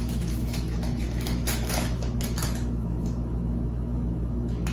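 Football trading cards and their pack wrapper being handled: soft scattered rustles and clicks as the cards are flipped through, thinning out after about three seconds.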